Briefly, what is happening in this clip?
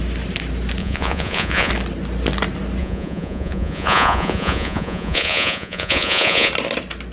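Kitchen clatter while making coffee: a spoon clinking and scraping against cups and a tumbler, in scattered sharp knocks, over a steady low hum.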